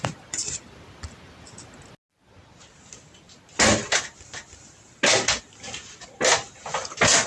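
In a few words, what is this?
cardboard box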